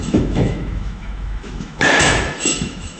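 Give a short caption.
A youth baseball bat hitting pitched baseballs.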